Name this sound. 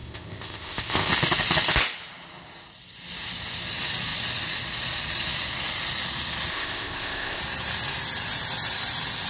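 flare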